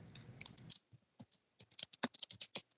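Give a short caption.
Computer keyboard typing: a quick, irregular run of key clicks.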